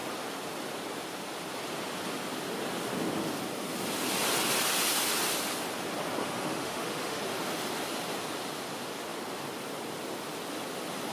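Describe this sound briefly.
Sea waves breaking on a rocky shore: a continuous wash of surf.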